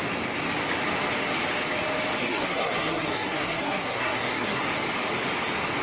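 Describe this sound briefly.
Cable-making production line machinery running: a steady, even mechanical noise with a few faint hums.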